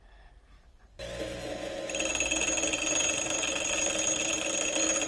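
A bench grinder and a Ridgid cordless drill running together, the drill spinning a bolt-mounted scroll saw plate against the grinding wheel to grind it down to size. The machines start about half a second in, and a steady high-pitched whine joins about one and a half seconds in.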